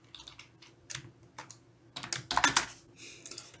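Computer keyboard keystrokes while typing: a few scattered key clicks, then a quicker run of keys about two and a half seconds in.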